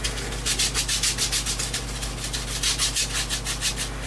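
Paintbrush bristles scrubbing glaze over collaged paper in quick back-and-forth strokes, several a second, as a dry scratchy rubbing.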